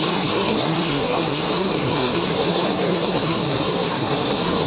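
Steady, loud rushing din of running flour-mill machinery, unbroken and even throughout.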